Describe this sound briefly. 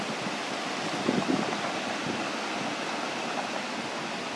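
Steady outdoor background hiss, an even wind-like noise.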